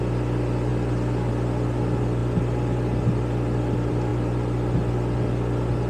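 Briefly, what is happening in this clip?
Steady electric motor hum of a small fan running.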